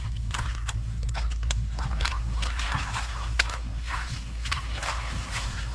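Irregular small splashes and squelches of hands and feet working in shallow muddy water while groping for fish, over a steady low rumble.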